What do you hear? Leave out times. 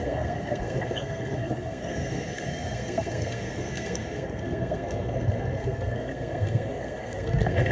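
Underwater sound on a scuba dive.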